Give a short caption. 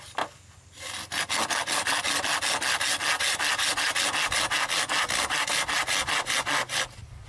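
Hand saw cutting wood in quick back-and-forth strokes. There are three long bouts of sawing, with short pauses between them.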